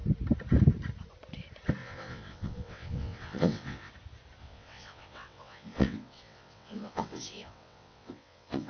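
A boy whispering close to a phone's microphone, with rubbing and bumping from the handheld phone and a few sharp knocks.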